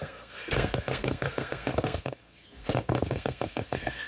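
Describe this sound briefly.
A heavy thump on a bed.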